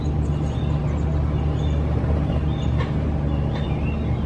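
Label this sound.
hum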